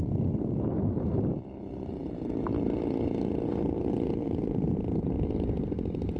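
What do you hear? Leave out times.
The twin engines of a large radio-controlled P-61 Black Widow model aircraft run steadily at low power as it taxis over grass.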